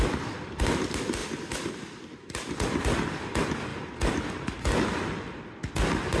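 Aerial fireworks shells bursting in quick succession: a steady run of sharp bangs, about two to three a second, each trailing off in an echo.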